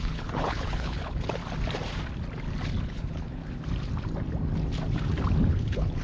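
Scattered short splashes and rustles in water and weeds over a steady low rumble of wind on the microphone.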